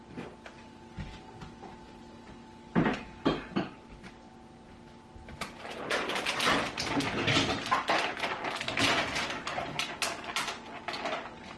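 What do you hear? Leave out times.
Rustling and crinkling of a plastic sheet of window clings as the clings are peeled off their backing and pressed onto window glass, in several stretches with small clicks and taps.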